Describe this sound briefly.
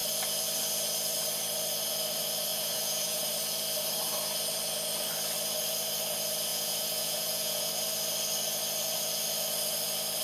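Steady hiss with a constant hum beneath it, unchanging throughout.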